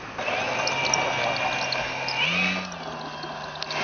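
A radio-controlled model airplane's motor running with a steady high-pitched whine over a low hum, revving up briefly about two and a half seconds in, then cutting off abruptly near three seconds. A single sharp click comes just before the end.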